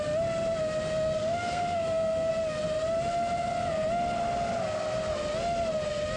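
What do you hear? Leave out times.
FPV quadcopter's brushless motors and propellers whining at a steady high pitch, the pitch dipping and rising slightly a few times as the throttle changes, over a rushing noise underneath.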